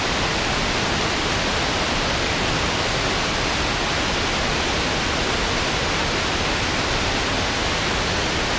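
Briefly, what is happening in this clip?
Steady rush of a waterfall: river water pouring over a low dam and onto the rocks below.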